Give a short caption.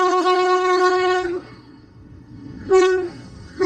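GE U20C diesel-electric freight locomotive sounding its horn: one long blast, two short ones.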